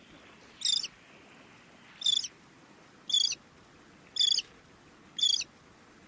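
Lesser crested tern calling: seven short, high calls at a steady pace of about one a second, over a faint steady background hiss.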